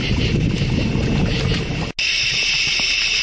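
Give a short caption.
Steady high-pitched chorus of night insects, broken off abruptly a few times.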